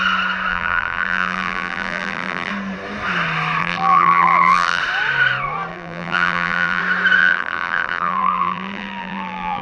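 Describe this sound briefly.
Car spinning donuts: engine held at high revs, its pitch shifting a little up and down with the throttle, under a continuous tyre squeal and skid as the spinning tyres smoke on concrete.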